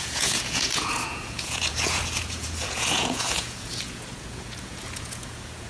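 Mostly quiet, with faint rustling and a few soft clicks as a gloved hand grips and tilts a wet paint-poured canvas.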